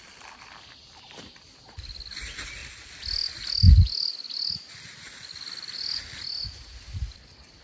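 Insect chirping outdoors in short trilled bursts, four in quick succession and then two more. A dull low thump about four seconds in is the loudest sound.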